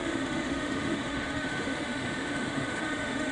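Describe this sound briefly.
Brown & Sharpe No. 2 milling machine running a 7/16-inch twist drill into a T-nut bar: a steady machine hum with held tones under the constant cutting noise of the drill, chips curling off.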